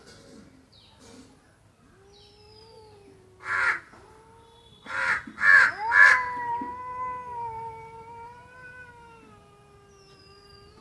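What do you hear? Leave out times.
Cats meowing, with drawn-out, rising-and-falling meows and one longer wavering one, against a crow cawing. The crow's calls are louder and come in four runs of five or six rapid harsh caws.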